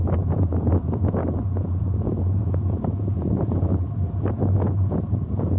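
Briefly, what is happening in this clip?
Wind buffeting the microphone in irregular gusts over a steady low hum.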